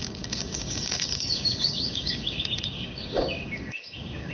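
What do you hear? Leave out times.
Aluminium cooking pot and lid clinking and knocking now and then.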